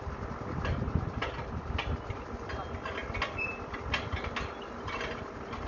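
Truck-mounted borewell drilling rig's engine running steadily. Irregular short knocks and clicks sound over it as steel drill pipes are handled.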